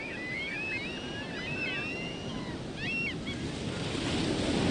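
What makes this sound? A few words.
ocean waves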